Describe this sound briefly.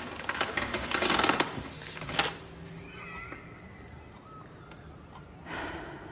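A person shifting and sitting up on a bed: a sharp knock.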